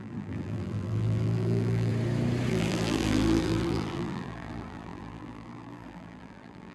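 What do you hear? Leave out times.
Two motor vehicles drive past on the road.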